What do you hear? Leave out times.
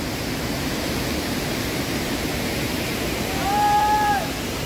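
Waterfall rushing: a steady, even roar of falling water.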